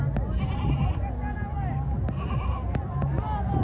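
Goats bleating, two wavering calls about half a second in and again after two seconds, over the chatter of many voices.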